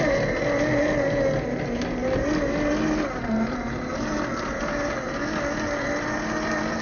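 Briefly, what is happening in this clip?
Electric motor and gearbox of a 1/10 scale RGT Rescue LC70 RC rock crawler whining as it climbs a rocky trail, the pitch rising and falling with the throttle.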